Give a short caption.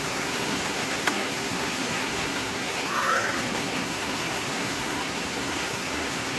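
Heavy rain drumming on a tin roof, a steady dense rushing hiss.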